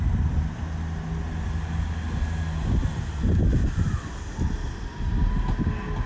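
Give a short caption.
Double-headed steam locomotives, Royal Scot 46100 and Britannia 70000, running slowly in toward the platform.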